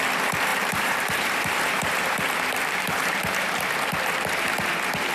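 A congregation applauding. Over it, one person's louder claps close to the microphone keep an even beat of about three a second.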